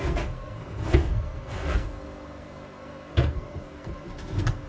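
Handling noise as heavy welding gloves are pulled on and the MIG welding torch and its cable are picked up: rustling swishes, then a few sharp knocks about three and four seconds in, over a faint steady hum.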